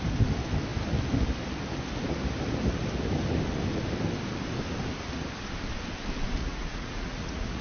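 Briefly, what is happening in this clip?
Thunderstorm.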